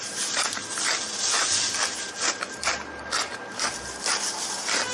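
Hands in a plastic bag rubbing salt and pepper into raw salmon fillets on a wooden cutting board: a steady run of rustling, scraping strokes, about two a second.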